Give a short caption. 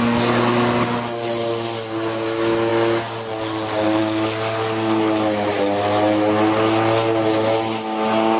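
Black & Decker cordless electric lawn mower running and cutting grass: a steady whir of motor and spinning blade, its pitch wavering slightly up and down as it works through the grass.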